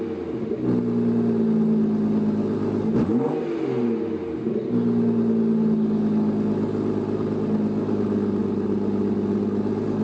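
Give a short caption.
BMW M240i's turbocharged 3.0-litre straight-six running through a BMW M Performance exhaust.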